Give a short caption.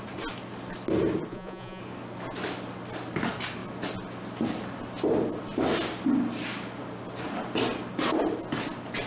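Scattered soft clicks, knocks and rustles over a steady low hum.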